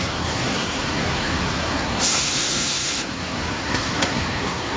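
Automatic forging line running with a steady machine drone, broken a little after two seconds in by a loud hiss of compressed air lasting about a second, such as a die blow-off or spray at the forging press. Two light clicks follow about a second later.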